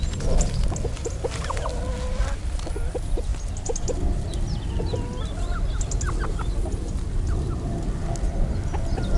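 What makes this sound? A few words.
chicken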